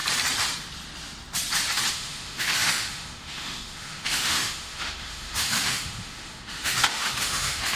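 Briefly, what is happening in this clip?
Pallet nailing machine station being loaded with wooden boards.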